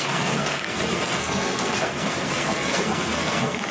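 Remodelado tramcar running along its street track, heard from inside the wooden car: a steady rumble and rattle of the wheels on the rails and the body.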